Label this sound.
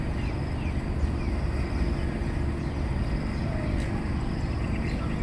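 bird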